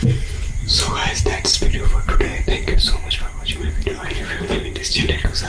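A man whispering close to a condenser microphone, with crisp hissing on the s-sounds.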